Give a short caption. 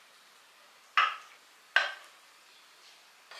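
Chef's knife slicing through a block of tofu, its blade knocking down onto a wooden cutting board with each cut: six short, sharp knocks at uneven intervals, one of them faint.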